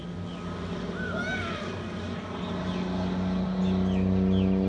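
Single-engine aerobatic biplane's propeller engine droning overhead at a steady pitch, growing louder about three-quarters of the way through as the plane comes nearer.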